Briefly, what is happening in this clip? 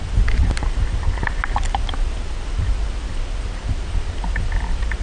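Underwater sound of a lake bottom.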